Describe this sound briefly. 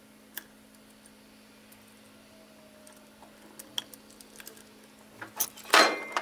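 Steel puller parts clinking and clattering as they are handled and fitted together: a bearing splitter, threaded rods and nuts, and a hydraulic ram. The sharp clicks come in three short clusters, over a faint steady hum.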